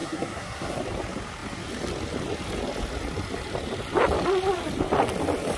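Crawler crane's diesel engine running steadily under load as it hoists a concrete pile, with wind buffeting the microphone. Two brief, louder pitched sounds rise over the rumble a little after four and five seconds in.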